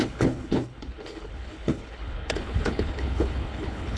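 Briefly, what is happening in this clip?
Scattered knocks and metallic clinks, about a dozen sharp hits, as an old metal hinge strap is worked loose and lifted off a wooden lattice door frame.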